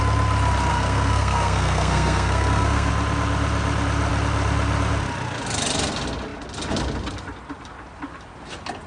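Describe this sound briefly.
Mebor band sawmill running, its blade cutting through an English oak log, in several stretches that change suddenly in tone.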